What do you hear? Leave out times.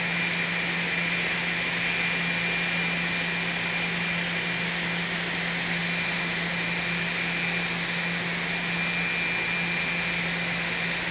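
Steady mechanical hum and rushing noise in a subway tunnel, with a low drone and a thin high whine held throughout.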